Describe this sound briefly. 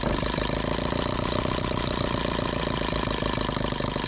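Microcosm H76 twin-cylinder miniature engine being spun by a drill starter.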